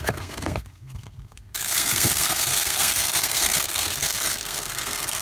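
Tissue paper crinkling as a hand rummages through it in a cardboard box: a few light handling clicks, a brief lull, then from about two seconds in a dense, continuous crinkling.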